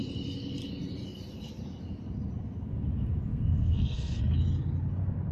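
Road traffic going past: the hiss of tyres and the rumble of engines, with one vehicle passing loudest about three and a half to four and a half seconds in.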